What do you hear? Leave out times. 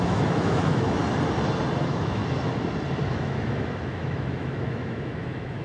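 Street traffic.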